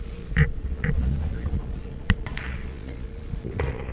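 Pool cue tip striking the cue ball once, sharply, a little after two seconds in, followed by fainter clicks of ball contact, over a faint steady hum.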